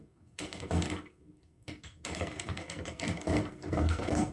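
Industrial sewing machine stitching through a zipper's end tab: a rapid, even clatter of needle strokes in several short runs, separated by brief pauses.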